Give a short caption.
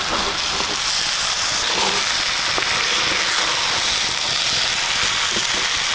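Sardines and masala sizzling in hot oil in a black clay pot while a spatula stirs them.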